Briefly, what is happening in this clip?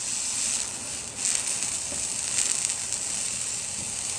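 Soldering iron melting solder on the corner joint of a stained-glass panel's metal frame.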